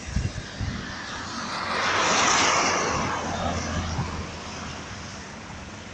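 A vehicle passing on a wet road: a rush of tyre spray that swells about two seconds in, peaks, and fades over the next few seconds, over a steady low road rumble with a few low thumps near the start.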